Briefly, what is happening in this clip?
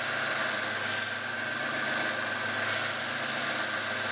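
Bench belt sander running with a coarse conditioning belt, sanding a stacked leather hammer handle: a steady motor hum with a constant high whine, its texture shifting a little as the handle is worked against the belt.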